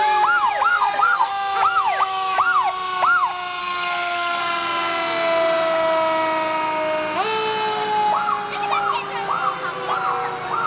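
Fire engine sirens sounding. One is a steady tone that slowly falls in pitch and jumps back up about seven and a half seconds in. Over it come two runs of quick rising-and-falling whoops, two or three a second.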